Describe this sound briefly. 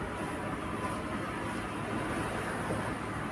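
Steady road and engine noise inside a car cruising on a highway.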